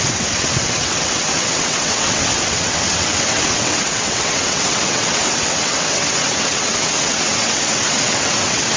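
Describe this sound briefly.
Heavy rain falling hard and steadily, a dense, even hiss.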